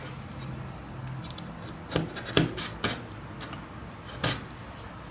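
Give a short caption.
Small repair tools clicking and scraping against a smartphone's casing during disassembly: scattered sharp clicks with a few louder snaps, over a faint low hum.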